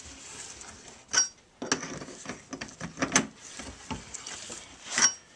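A metal handle clinks onto the ends of steel EMT pipes and turns them, giving three sharp, ringing metallic clinks about two seconds apart. Between the clinks comes a scraping rub as the pipes rotate, turning the tek screws that churn the vermicompost inside the worm bin.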